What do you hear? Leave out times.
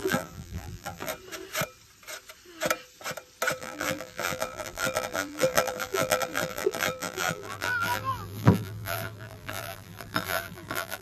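Marinated chicken frying in hot oil in a pan, a loud steady sizzle with a wooden spatula stirring.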